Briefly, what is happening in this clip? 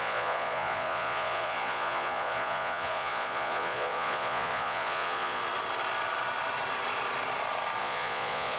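Power saw ripping a thick wooden slab lengthwise, a continuous loud cutting noise as the slab is fed through.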